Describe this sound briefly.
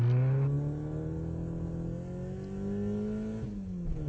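Motor vehicle engine accelerating through the gears.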